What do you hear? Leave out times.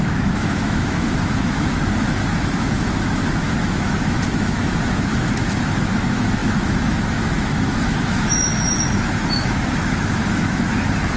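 Car ferry MV Clansman's engines running steadily at the berth, a constant low rumble with a faint hum.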